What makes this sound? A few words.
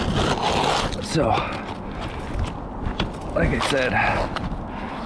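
utility knife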